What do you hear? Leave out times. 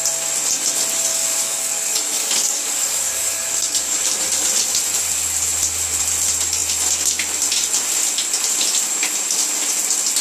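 Shower water spraying from a wall-mounted shower head onto a person and tiled walls: a steady hiss with many small droplet crackles.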